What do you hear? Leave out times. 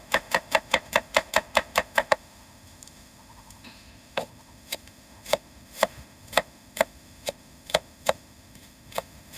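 Kitchen knife chopping on a wooden cutting board.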